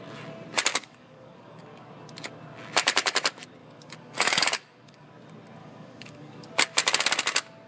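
Hand socket ratchet clicking in four quick runs of rapid clicks as the thermostat housing bolts are tightened down.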